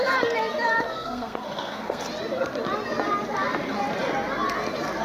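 Chatter of many schoolchildren's voices overlapping at once, with no one voice standing out.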